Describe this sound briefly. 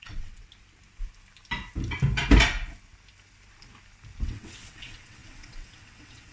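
Coconut-breaded shrimp frying in hot oil with a faint sizzle.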